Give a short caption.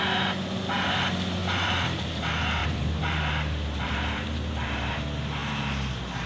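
JCB 426Z wheel loader's diesel engine running as the machine manoeuvres.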